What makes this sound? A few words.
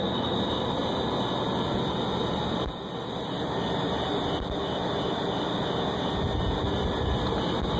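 background noise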